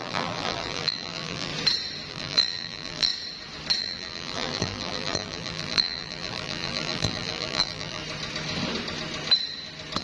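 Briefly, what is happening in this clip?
Metalworking in a hub workshop.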